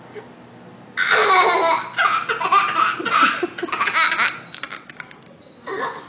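A young girl laughing: a run of giggles lasting about three seconds, then one short burst of laughter near the end.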